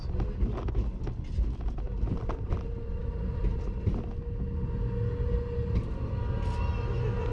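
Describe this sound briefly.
Ride-on miniature Yufuin no Mori train running along its track: a steady motor whine over the rumble of the wheels, with occasional clicks.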